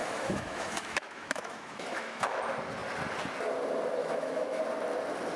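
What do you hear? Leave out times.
Skateboard wheels rolling over pavement, a steady grinding hiss, broken by several sharp clacks of the board's deck and wheels hitting the ground.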